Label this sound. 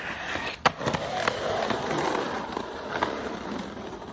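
skateboard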